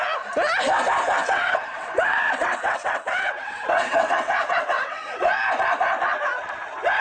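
A witch's high-pitched cackling laughter, in repeated bursts.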